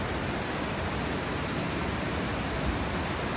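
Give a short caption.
Mountain creek cascading over rocks.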